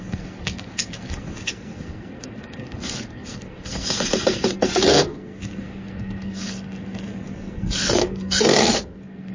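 A cordless drill driving in the screws of a swamp cooler motor's support clamps, running in two short bursts: about three and a half seconds in and again near the end. Light clicks of handling come before the first burst.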